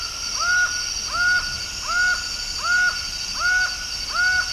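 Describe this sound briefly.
Laughing falcon (acauã) singing.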